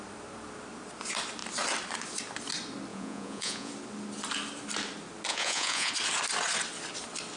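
Plastic food packets handled by hand: scattered crinkles and light taps, with a denser run of crinkling a little past the middle.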